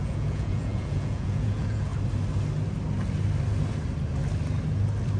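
River cruise boat's engine running with a steady low hum as the boat comes alongside the pier.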